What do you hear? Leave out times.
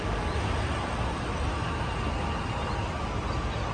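Steady low engine and traffic rumble.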